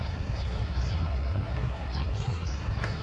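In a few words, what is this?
bird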